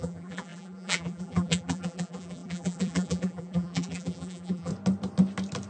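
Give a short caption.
Dough being rolled out thin on a kitchen countertop: runs of quick light clicks and taps in bursts.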